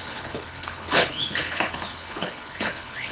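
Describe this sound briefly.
Scattered light taps and knocks as cats bat with their paws at the holes of a cardboard whack-a-mole toy box, over a steady high-pitched whine.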